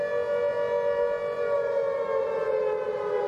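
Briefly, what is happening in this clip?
Emergency alert siren sounding loudly on a steady two-note chord.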